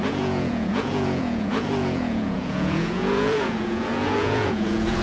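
Car engine revving, its pitch climbing and dropping back several times.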